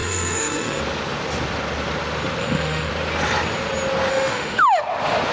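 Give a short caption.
Diesel fire trucks running and pulling away.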